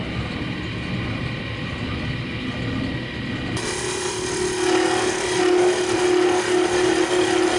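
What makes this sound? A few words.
wood lathe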